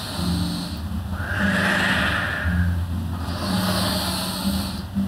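A woman's audible breathing paced to a Pilates back extension, lifting and lowering the upper body while lying face down: about four slow, hissy breaths, each about a second long, alternating between in-breaths and out-breaths.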